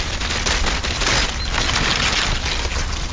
corn, Šturmovci, Slovenia - leftovers
playing with few dried corn stalks